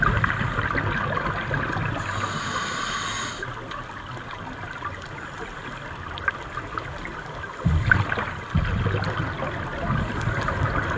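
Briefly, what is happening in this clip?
Scuba breathing heard underwater through the camera housing: gurgling bubble exhalations from a regulator over a steady wash of water noise.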